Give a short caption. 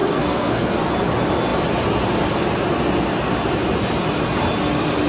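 2008 Thermwood Model 45 CNC router running as its gantry moves across the table and the spindle comes down to the sheet: a steady, loud whirring machine noise with a low hum.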